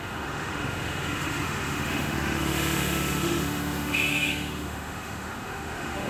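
A car passing on the road: its engine and tyre noise swell, peak about halfway through and fade away, with a brief high chirp just after the peak.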